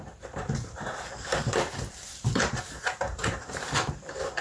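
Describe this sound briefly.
A cardboard puzzle box being worked open by hand.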